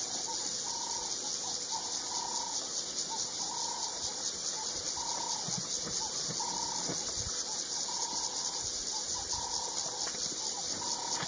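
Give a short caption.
Steady, high-pitched insect chorus buzzing without a break.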